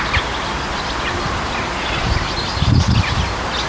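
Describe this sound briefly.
Birds chirping and singing in short high calls over a steady low background rumble.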